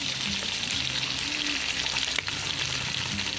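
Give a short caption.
Snake meat sizzling in a large aluminium pot.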